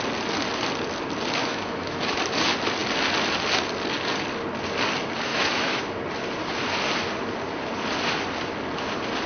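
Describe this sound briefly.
Clear plastic sterile drape rustling and crinkling in irregular bursts as it is handled and drawn back along a robotic surgical arm.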